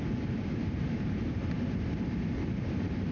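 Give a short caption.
Steady cabin noise of a Boeing 787-8 airliner on final approach: engine and airflow noise heard from inside the cabin, deep and unbroken.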